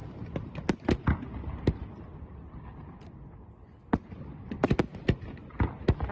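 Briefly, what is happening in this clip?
Fireworks display going off.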